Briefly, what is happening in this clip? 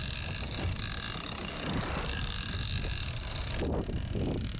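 Boat engine running under wind buffeting the microphone.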